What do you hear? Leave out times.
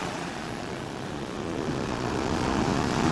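Sea surf breaking and washing up a sandy beach.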